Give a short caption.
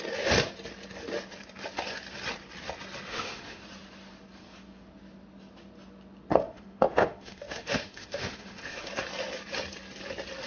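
Plastic bags crinkling and rustling as hard plastic juicer catching trays are unwrapped.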